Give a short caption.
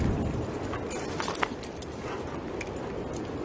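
Metal dog collar tags jingling and dry leaves rustling as dogs move about.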